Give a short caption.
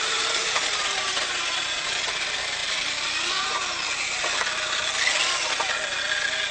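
Small 180-size brushed electric motor and gears of a 1:16 RC drift car whining.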